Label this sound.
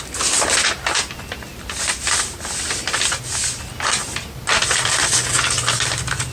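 paper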